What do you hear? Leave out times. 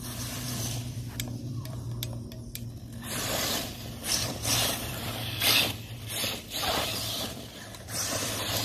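Arrma Talion RC truck with a brushless motor driving over rough ground: motor and tyre noise rising and falling as it speeds up and slows.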